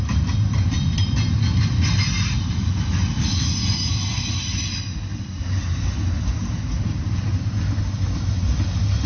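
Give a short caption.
Double-stack intermodal container train rolling past close by.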